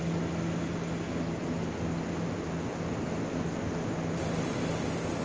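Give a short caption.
Seed-cleaning and grading machinery running: a steady, loud machine roar with a strong low hum, from the blowers and shaking screens of the cleaners.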